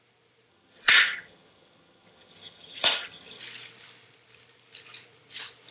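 Bubble wrap being popped by a child's fingers: two sharp pops, about one and three seconds in, with fainter crackling of the plastic between and after them.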